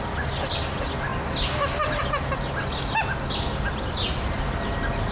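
Goslings peeping, with a quick run of short peeps about one and a half seconds in and another a second later, while small birds chirp throughout at a higher pitch.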